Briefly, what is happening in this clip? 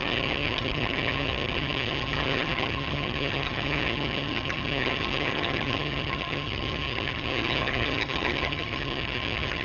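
Wind rushing over the microphone and tyre noise of a bicycle riding along a country lane that turns from tarmac to gravel.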